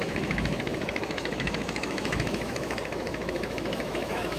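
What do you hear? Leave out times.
Steady noise of a boat under way on the river.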